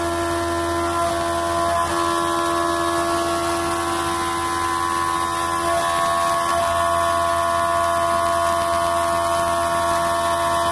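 CNC milling machine cutting aluminium at high speed: the spindle and milling cutter give a steady whine of several tones over the hiss of flood coolant spraying onto the cut.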